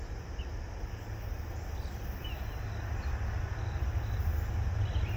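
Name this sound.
freight train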